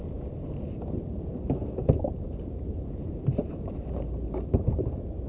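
Steady low rumble of wind and water around an inflatable fishing boat, with a few small knocks and clicks scattered through it.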